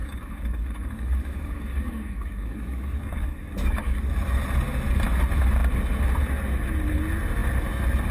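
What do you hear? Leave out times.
Off-road vehicle's engine running as it drives over a rough track, its note rising and falling with the throttle, under a heavy low rumble, with a few sharp knocks.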